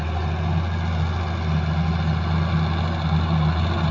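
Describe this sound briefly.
Belarus MTZ-1221 tractor's six-cylinder diesel engine running steadily under load while pulling a KShP-6 combined tillage implement through ploughed soil. It grows steadily louder as the tractor approaches.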